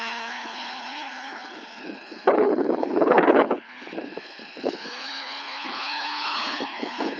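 FTX Carnage nitro RC truck's small glow-fuel engine revving up and down, its pitch rising and falling, fading as the truck drives off into the distance. A loud burst of noise about two and a half seconds in and more near the end briefly drown it out.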